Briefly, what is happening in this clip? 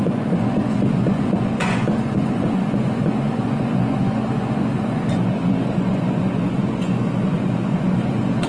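Steady low mechanical hum of kitchen equipment at a crepe stall.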